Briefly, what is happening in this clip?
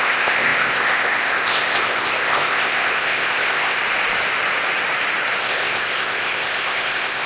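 Audience applauding.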